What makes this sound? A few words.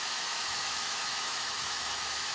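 angle grinder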